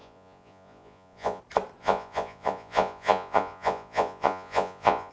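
Chef's knife finely shredding a rolled-up Korean green onion on a wooden cutting board: even knife strokes about four a second, starting about a second in.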